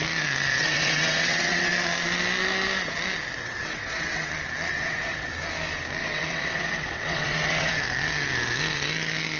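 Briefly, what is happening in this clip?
Taiyo Nitro Max radio-controlled monster truck driving on asphalt: a continuous motor drone whose pitch rises and falls again and again as it speeds up and slows, over a steady high whine.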